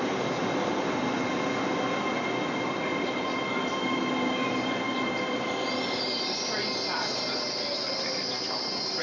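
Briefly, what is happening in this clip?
Hitachi Class 802 bi-mode train running slowly alongside the platform as it arrives, with steady whining tones over the rumble of the coaches.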